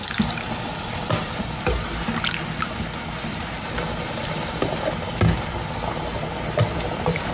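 A wooden spoon knocks against the rim of a plastic bowl and a pot as wet cornmeal is scraped into boiling water. There are a few sharp knocks, the loudest about five seconds in, with small ticks and faint steady noise between them.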